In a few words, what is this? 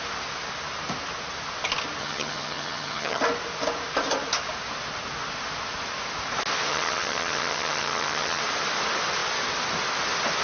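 rain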